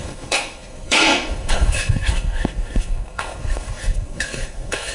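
Long metal spatula scraping and striking the inside of a large wok as fried rice is stirred fast over a high flame, in irregular strokes about two a second, the loudest about a second in.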